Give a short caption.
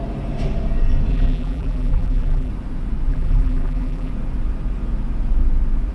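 Steady low rumble of a car idling at a standstill in traffic, heard from inside the car.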